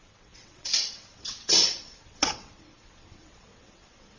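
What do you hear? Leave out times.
Clicks and scrapes from hands shifting the rubber-roller bracket of a PTFE tape machine.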